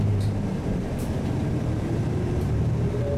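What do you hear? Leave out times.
Isuzu Erga city bus's 6HK1 turbo-diesel engine running as the bus drives along, heard from inside the front of the cabin over steady road noise.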